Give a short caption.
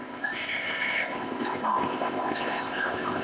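Scattered shouts and calls from people around a football pitch, one drawn out with a wavering pitch, over a steady, fast-pulsing low mechanical hum.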